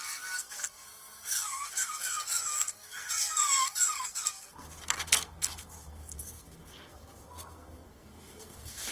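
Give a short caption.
Small electric drill with a fine bit whining as it bores through thin wood.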